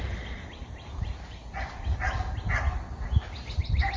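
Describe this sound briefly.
Birds calling.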